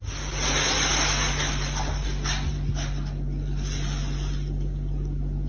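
Low, steady hum under a faint hiss: quiet room tone, with no distinct sound event.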